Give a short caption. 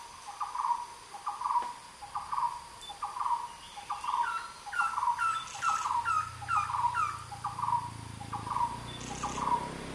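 Red-headed trogon calling.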